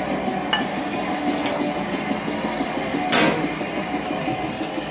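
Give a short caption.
Wooden spoon scraping and knocking against a ceramic bowl and an enamelware roasting pan as minced garlic is pushed into the pan: irregular clinks and knocks.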